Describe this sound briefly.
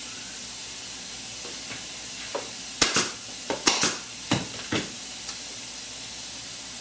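Pneumatic (air-powered) stapler firing staples through stretched fleece into a frame: about ten sharp shots, irregularly spaced and some in quick pairs, over a steady hiss.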